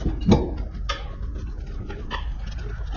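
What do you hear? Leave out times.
Irregular metallic clinks and knocks of hand tools and steel parts as a lowbed trailer's fittings are taken apart, over a steady low rumble.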